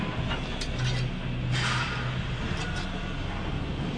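Selector pin being set in the steel weight stack of a gym machine: a few light metal clicks, with a rustle about two seconds in, over a steady low hum.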